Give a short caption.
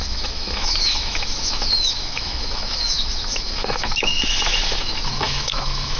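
Tropical forest ambience.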